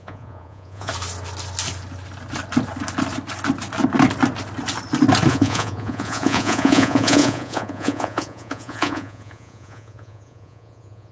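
Freshly caught tilapia tipped from a dripping mesh keepnet into a plastic bucket: a dense patter of wet slaps, splashes and flapping against the net and bucket. It starts about a second in and stops about nine seconds in.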